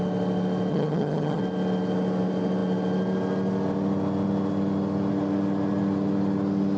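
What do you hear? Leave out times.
Engine and pusher propeller of a Celier Xenon 4 XL gyroplane heard from inside the cockpit in flight, a loud steady drone.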